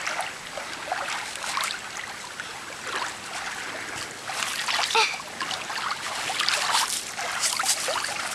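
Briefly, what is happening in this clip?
Shallow lake water trickling and splashing softly at a pebble shore as a toddler's hands and feet stir it, with many small scattered splashes and clicks.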